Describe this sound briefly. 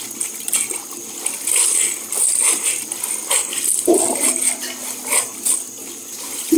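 Hands swishing and lifting akeyo leaves in water in a plastic basin.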